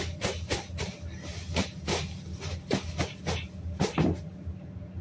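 Handling noise from plush toys being shaken and knocked together close to a phone's microphone: a quick run of soft knocks and rustles, about three a second, that stops about four seconds in.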